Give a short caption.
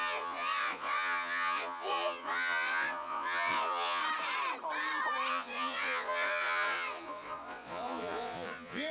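A group of young children shouting and cheering together as a team, many high voices overlapping.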